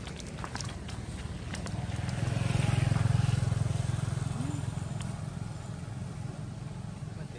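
A motor vehicle passing: a low engine rumble that builds, peaks about halfway through and fades away.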